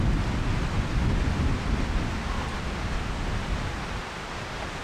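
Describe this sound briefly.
Strong wind gusting against the tent and the microphone with a deep rumble.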